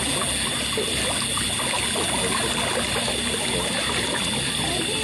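Pool water gently lapping and trickling around people standing and moving in waist-deep water, over a steady faint background hiss.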